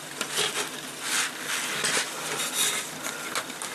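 Plastic parts of a U 96 submarine model kit handled on a workbench: soft rustling and a few light clicks as cables and their connectors are pushed into the plastic hull section, the sharpest click about two seconds in.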